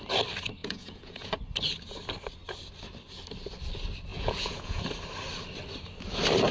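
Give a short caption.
A cardboard box being opened and handled: the flap and sides scrape and rustle, with scattered clicks and knocks.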